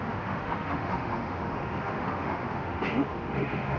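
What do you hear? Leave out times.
Steady city road traffic: cars and vans running along a multi-lane road, heard as a continuous hum with slight swells as vehicles pass.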